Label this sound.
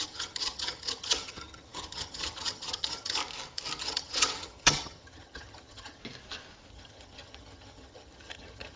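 bench vise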